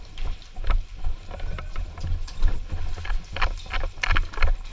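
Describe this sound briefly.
Irregular footsteps and knocks of gear and clothing against a body-worn camera, over low rumbling handling noise, as the wearer climbs stairs and moves quickly through rooms.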